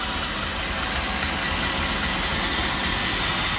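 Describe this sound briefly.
iRobot Roomba robot vacuum running across a hardwood floor: the steady whirring hum of its vacuum motor and brushes.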